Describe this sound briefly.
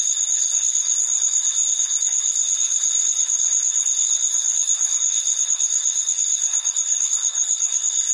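Cricket chirping in a steady, fast-pulsing high trill that goes on unchanged.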